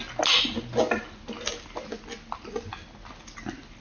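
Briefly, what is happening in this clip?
Close-miked chewing of gravy-covered fries and shredded cheese.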